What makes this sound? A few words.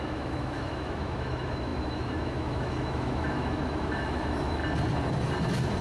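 train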